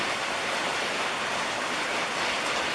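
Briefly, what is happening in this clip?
Steady rain falling on a wet wooden deck: a dense, even hiss with no letup and no thunder.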